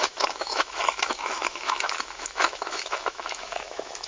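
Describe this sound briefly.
A crunchy taco shell being bitten and chewed: continuous crisp crunching and crackling.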